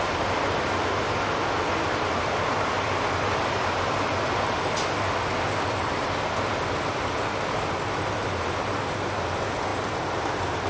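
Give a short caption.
O scale model trains rolling along the layout's track: a steady rumble of wheels on rail.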